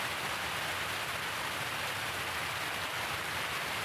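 Steady, faint hiss of outdoor background noise with no distinct sounds in it.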